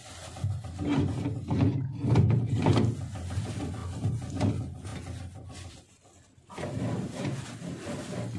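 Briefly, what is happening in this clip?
A wet cotton rag rubbing and wiping over the plastic shelves and crisper cover inside a refrigerator, in uneven strokes with short pauses.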